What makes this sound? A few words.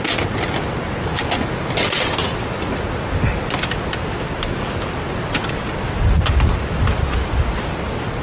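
camp gear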